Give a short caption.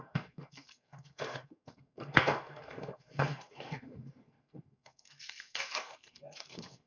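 Paper and cardboard packaging of a hockey card box, with a pack wrapper, being torn open and crinkled by hand. It comes as irregular rips and crackles.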